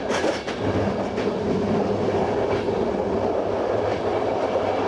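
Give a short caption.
Passenger train running along the line, heard from aboard: a steady rumble of wheels on rail, with sharp clicks as the wheels pass over rail joints at irregular intervals.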